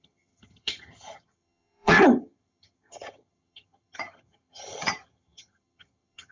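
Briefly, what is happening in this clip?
Close-up mouth sounds of a person eating rice by hand.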